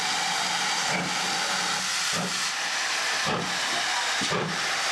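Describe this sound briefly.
Steam locomotive 9351, a GWR-type 2-6-0 tender engine, standing with steam hissing steadily.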